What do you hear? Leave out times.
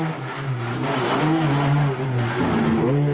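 Renault Clio R3C rally car's two-litre four-cylinder engine revving hard at full throttle as it passes, its pitch climbing and dropping repeatedly through gear changes. Several passes are cut together.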